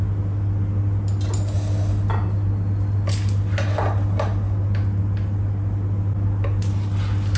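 A serving spatula scraping and clinking against a nonstick pot and a ceramic plate as rice is scooped out, a dozen or so short knocks and scrapes. Under them is a steady low hum that starts suddenly just after the start and is the loudest sound.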